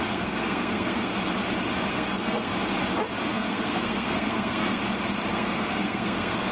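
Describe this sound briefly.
A car's defroster fan blowing at full blast inside the cabin: a steady, loud rushing noise that does not let up, over the sound of the car driving.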